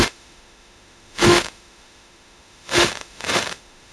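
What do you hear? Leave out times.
Several short, irregular bursts of hissing static from an analog FPV video receiver, cutting in and out between stretches of silence as the radio link breaks up.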